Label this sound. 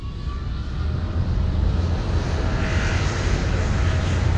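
aircraft engine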